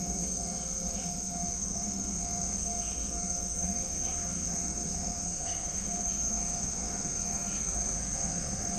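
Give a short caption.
Japanese level-crossing warning alarm ringing steadily while insects chirp.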